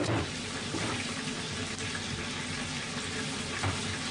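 Chicken karaage deep-frying in hot oil, a steady sizzle, with a knock about a quarter of a second in and a fainter one near the end.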